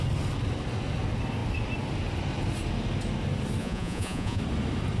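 Steady street background noise with a low rumble of passing traffic.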